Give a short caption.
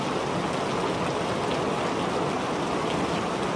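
Steady rushing water-noise ambience with a few faint drip-like ticks.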